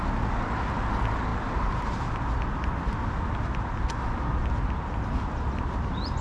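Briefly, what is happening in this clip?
Steady hum of distant road traffic.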